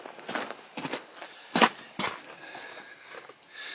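Footsteps on packed snow: a series of irregular steps, the loudest two a little under two seconds in.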